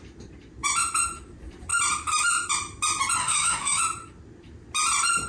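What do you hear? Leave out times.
A squeaky dog toy squeezed over and over in quick runs of high squeaks.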